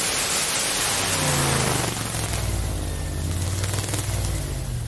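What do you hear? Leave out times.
Airboat engine and caged propeller running.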